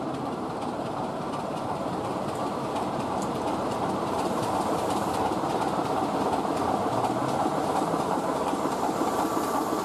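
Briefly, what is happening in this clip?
BR Class 24 diesel locomotive's six-cylinder Sulzer engine running as the locomotive draws into the platform and comes alongside.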